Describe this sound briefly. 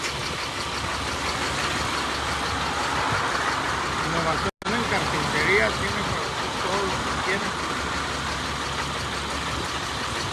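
Street traffic: vehicle engines running and cars passing, with voices in the background.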